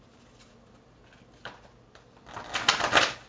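A deck of divination cards being shuffled by hand: a quiet stretch, then a quick run of papery flicks about two seconds in, lasting about a second.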